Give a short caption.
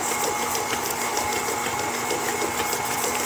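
Stand mixer running steadily on low speed, creaming softened butter and sugar: an even motor hum with faint, irregular ticks.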